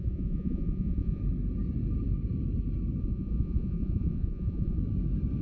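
Jet airliner cabin noise: the engines and airflow make a steady low rumble with a faint steady whine above it, heard from inside the cabin.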